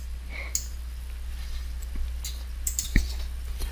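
A few faint, scattered clicks of a computer mouse, one near the start and a small cluster about two and a half to three seconds in, as the Save button in a file dialog is clicked, over a quiet room with a low steady hum.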